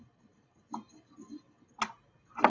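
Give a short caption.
Scattered small clicks and knocks of audio equipment being handled.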